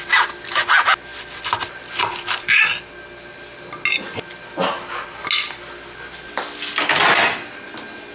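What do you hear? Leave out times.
Kitchen clatter: scattered clicks, taps and clinks from handling a plastic food container, a fork against a ceramic plate and a microwave door, with a few longer scrapes.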